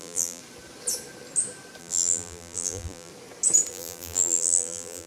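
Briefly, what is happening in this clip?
High, thin chirps of a small bird: about ten short calls at uneven intervals.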